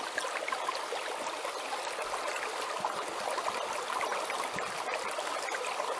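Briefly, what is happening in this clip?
Shallow stream water rushing and splashing over rocks and through a small metal gold-washing sluice box set in the current. It is steady.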